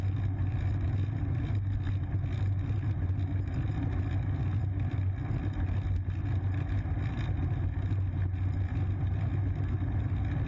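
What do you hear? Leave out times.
Steady, loud low rumble of wind and road vibration picked up by a seat-mounted GoPro Hero 2 as a bicycle rolls along pavement.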